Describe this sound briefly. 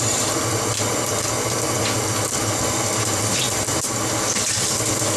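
Water boiling steadily in a stainless-steel saucepan with konnyaku pieces in it, while a metal ladle stirs and knocks against the pot in sharp scattered clinks.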